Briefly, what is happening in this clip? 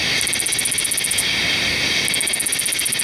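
Katydid calling.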